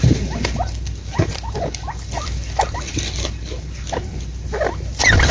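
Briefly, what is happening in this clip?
Natal spurfowl feeding: soft, irregular pecking taps and scratching on the wooden stump, seed bottle and dry leaves.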